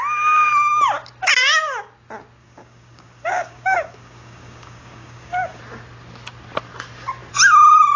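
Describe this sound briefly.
Puppies howling: a run of about eight short, high, wavering howls, one after another.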